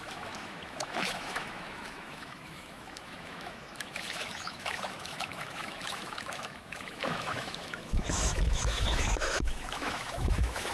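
Sea water sloshing and splashing around swimmers in shallow water, with a few short splashes. Near the end, heavy low rumbling buffets hit the microphone, twice.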